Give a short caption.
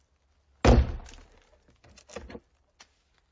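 A hollow tree trunk being chopped.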